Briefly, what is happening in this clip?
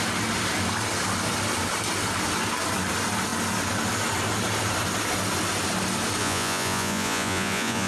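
Water from a handheld shower running steadily into a bathtub.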